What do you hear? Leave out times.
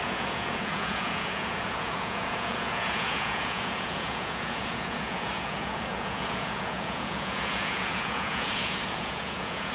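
Steady outdoor background rumble with no distinct events, only a few faint soft swells.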